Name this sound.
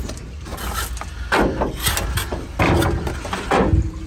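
clunks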